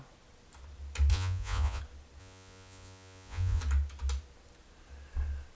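Computer keyboard keys typed in two short bursts, about a second in and again around four seconds, each burst with low thuds under the clicks, then one more keystroke near the end.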